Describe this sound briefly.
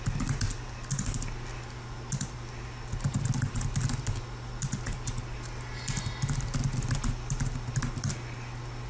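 Typing on a computer keyboard: irregular runs of quick keystrokes with short pauses between words, over a steady low hum.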